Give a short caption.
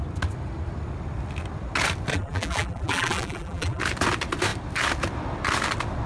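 Crunchy footsteps in snow: short, irregular crunches in bunches, over a steady low rumble.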